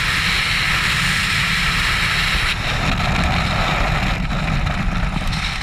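Freefall wind rushing and buffeting over a skydiving camera's microphone, loud and steady, its hiss thinning a little partway through.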